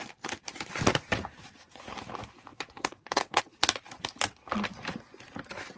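Paper wrapping crinkling and rustling as it is unfolded and handled by hand, in a run of sharp, irregular crackles that are loudest about half a second in and again from about two and a half to four seconds in.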